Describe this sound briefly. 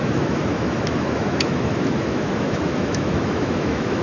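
Steady rushing background noise on a riverbank.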